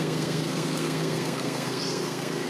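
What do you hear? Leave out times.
Forest ambience.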